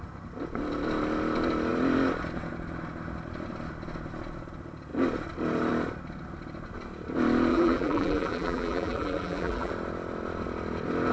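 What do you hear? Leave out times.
AJP single-cylinder trail motorcycle riding along a dirt road, heard from on the bike.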